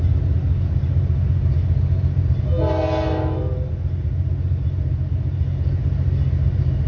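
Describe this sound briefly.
Nathan K5LA five-chime air horn on Amtrak Dash 8-32BWH 503, sounded in four blasts.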